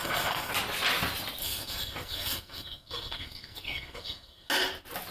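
A large paper drawing rustling as it is handled and pressed flat onto a wooden board, then a single sharp knock near the end.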